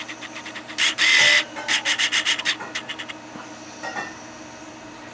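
Hands handling a small 3D-printed plastic housing, making a run of rubbing, scraping strokes. The loudest comes about half a second in, then a quick series of about eight strokes a second, stopping about two and a half seconds in.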